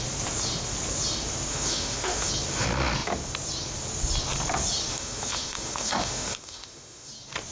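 Knocks, scuffs and clicks of someone climbing over a wooden playground structure, with one loud thump about two and a half seconds in. It goes quieter for the last second.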